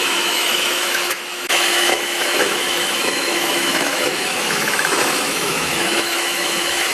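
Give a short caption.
A couple of light knocks.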